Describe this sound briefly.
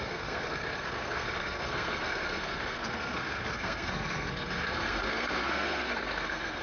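Mercedes OM617 five-cylinder turbo diesel firing up at once and running at idle with diesel clatter, now that its glow plugs are getting power.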